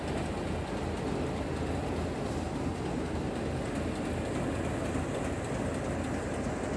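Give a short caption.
Tractor-driven paddy threshing machine running steadily under load, its drum and engine making a loud, constant mechanical rumble.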